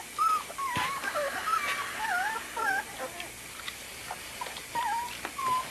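A litter of 24-day-old puppies whimpering: many short, high, wavering whines and squeaks, scattered throughout and sometimes overlapping.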